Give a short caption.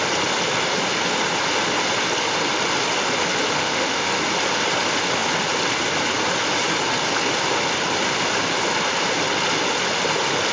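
Flowing water rushing steadily, with no change throughout.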